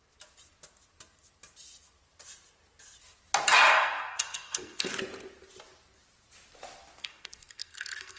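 Metal paint tin and its lid clattering loudly on a tiled floor about three and a half seconds in, the metal ringing briefly after, followed by lighter knocks as the tin is handled.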